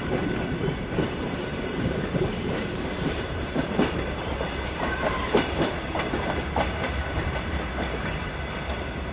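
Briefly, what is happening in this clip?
Train running on rails: a steady rumble with irregular clickety-clack of the wheels over rail joints.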